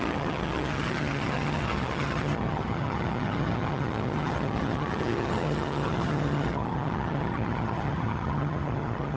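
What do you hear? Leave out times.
Road traffic in a city street: cars passing in a steady flow, swelling and fading several times.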